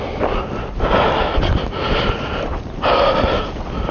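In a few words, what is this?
breathing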